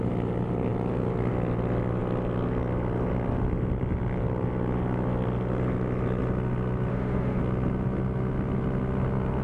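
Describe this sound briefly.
Honda CG Fan 150's single-cylinder four-stroke engine, fitted with a Torbal Racing aftermarket exhaust, running steadily under way.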